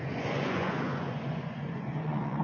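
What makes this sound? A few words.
vehicle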